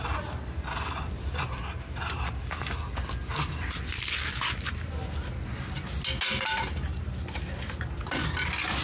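A wooden stick scraping and knocking against a concrete wall and floor as a small dog tugs on it with its teeth, in irregular bursts; the loudest come about six seconds in and again near the end.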